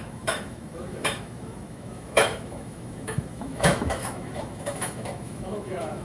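Scattered sharp clicks and knocks of kitchen items being handled: a plastic syrup bottle worked in the hands and set down on the counter near the plates. The loudest knock comes about two and a half seconds in.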